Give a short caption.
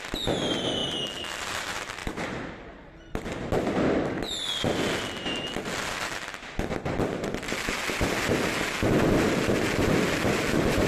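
Mascletà firecracker barrage: a dense, unbroken rattle of bangs that starts abruptly.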